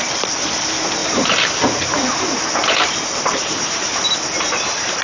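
Steady high-pitched drone of rainforest insects, with a few brief rustling noises about one and two and a half seconds in.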